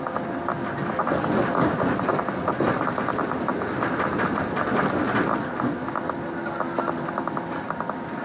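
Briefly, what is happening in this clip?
A JR 115 series electric train running at speed, heard from inside the carriage: a dense, uneven rattle of wheel and body clicks over a steady running hum.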